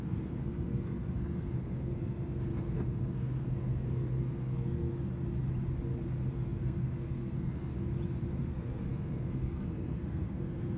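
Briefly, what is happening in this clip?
Jet airliner cabin noise with the engines at low taxi power: a steady low rumble with a constant hum, heard through the cabin wall.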